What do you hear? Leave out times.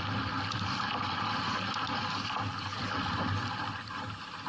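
Sea water rushing and splashing against a kayak's hull and bow as it is paddled hard through choppy water, with irregular paddle-stroke splashes.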